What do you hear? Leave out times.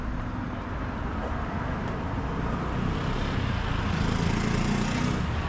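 Street traffic noise, a steady rumble of road vehicles.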